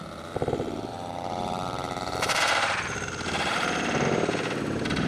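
Engine of a radio-controlled Seagull Models Lazer 200 aerobatic plane running with a wavering pitch, with a loud surge about two and a half seconds in as the plane comes down. Its engine mount has vibrated loose in flight.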